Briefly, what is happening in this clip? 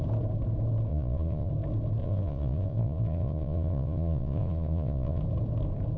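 Steady rumbling noise of a moving bicycle: wind buffeting the microphone over the rolling of the tyres on the path, with a few faint ticks.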